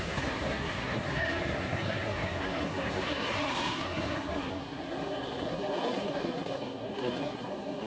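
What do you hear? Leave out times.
Diesel-hauled VIA Rail passenger train approaching and passing through a station in heavy rain, with engine drone and a steady whine building as it nears.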